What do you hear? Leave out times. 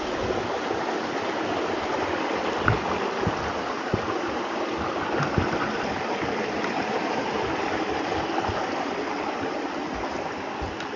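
Small mountain stream running over rocks, a steady rushing trickle, with occasional short low thumps underneath.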